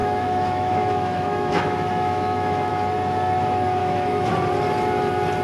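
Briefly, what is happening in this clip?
A rotary drilling rig runs with a steady mechanical whine, broken by a few sharp metallic knocks.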